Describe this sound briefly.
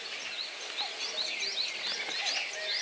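Many birds chirping together in a dense, steady chorus.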